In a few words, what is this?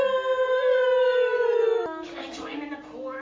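human voices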